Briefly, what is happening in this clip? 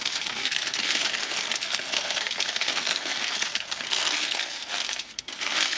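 Foil burrito wrapper and paper takeout bag crinkling and rustling as they are handled and packed away.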